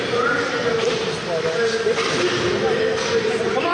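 Spectators' voices calling and chattering in a large indoor ice rink, echoing, with faint knocks from play on the ice.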